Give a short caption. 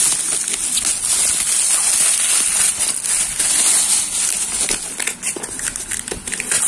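Black plastic mailer bag crinkling and rustling as hands tear it open, with frequent sharp crackles and a few louder snaps.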